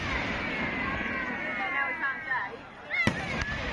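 Fireworks display: aerial shells bursting, with two sharp bangs about three seconds in, a third of a second apart, over a steady wash of crackle and rumble from the bursts.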